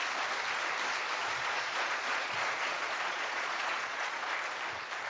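Audience applauding steadily, thinning out near the end.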